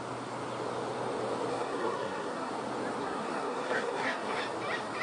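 Pileated woodpecker calling: a quick series of about eight short, repeated notes, starting a little past halfway through.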